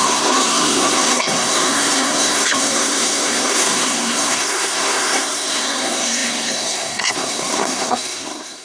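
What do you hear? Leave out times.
String trimmer (whipper snipper) running while cutting grass, its pitch wavering up and down as it works.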